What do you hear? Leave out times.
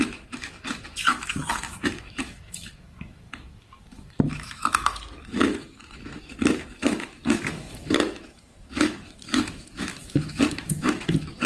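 Hard clear ice cubes being bitten and crunched in the mouth, close to the microphone.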